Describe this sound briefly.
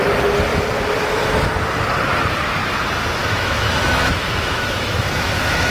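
Boeing 767 twin jet engines running at low power during a slow roll onto the runway.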